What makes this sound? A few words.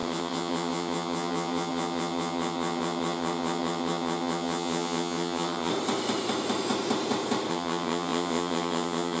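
hydraulic breaker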